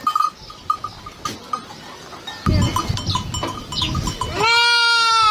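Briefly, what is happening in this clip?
A pen full of goats bleating.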